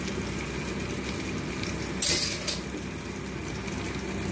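One short clink of a kitchen utensil against a dish about two seconds in, over a steady faint hiss.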